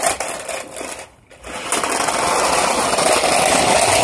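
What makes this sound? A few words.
RC car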